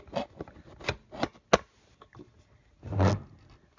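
Handling noise from small plastic toy-house pieces and the phone held close to them: a run of light clicks and knocks, one sharp click just under two seconds in, then a short rubbing scrape about three seconds in.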